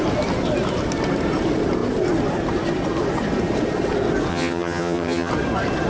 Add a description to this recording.
Crowdy holliday afternoon on the historical square of Krakov. At six p.m, everyday, a trompet player blows 4 times (once towards each cardinal direction) from the top of the cathedral’s tower. If the one toward the square can be clearly heard, the three others get more or less lost in the crowd’s rumor, but yet not completely.